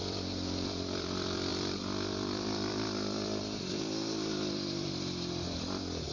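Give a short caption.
Yamaha YFZ450 quad's single-cylinder four-stroke engine revving hard under way. Its pitch climbs again and again as it pulls through the gears, broken by several brief drops where the throttle is chopped.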